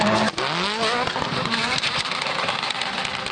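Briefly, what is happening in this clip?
Rally car engines at full throttle, their pitch rising and falling through revs and gear changes, with tyre and gravel noise.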